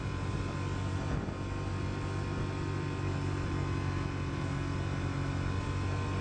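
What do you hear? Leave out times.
Onboard sound of a Honda Transalp 750's parallel-twin engine running steadily at town speed, with wind and road noise.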